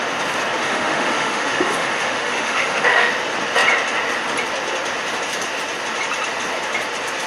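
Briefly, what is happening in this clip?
Kintetsu Nara Line rapid express train running at speed through a tunnel, heard from the front of the train: a steady rumble of wheels on rail.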